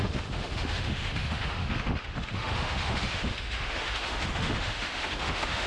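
Enduro mountain bike descending a snowy, rocky trail, heard from a helmet-mounted camera: a steady low rumble of tyres over snow, dirt and stones, with frequent knocks and rattles from the bike over the bumps.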